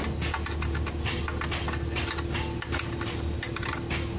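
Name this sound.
spanner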